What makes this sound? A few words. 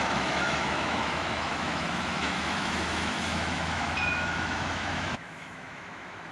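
traffic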